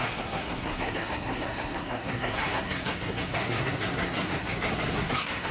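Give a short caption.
NSWGR 59 class 2-8-2 steam locomotive 5910 running under steam, heard from the cab.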